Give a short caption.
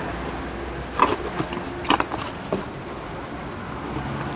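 Unboxing handling noise: a clear plastic box, cardboard sleeve and small plastic parts being handled. Irregular sharp clicks and taps come in clusters, with light rustling between them.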